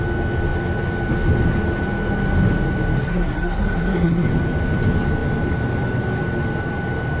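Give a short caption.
MAN NL353-15 Lion's City city bus underway, heard inside the passenger cabin: its MAN D2066LUH straight-six diesel and Voith automatic gearbox running with a steady drone and a steady high whine.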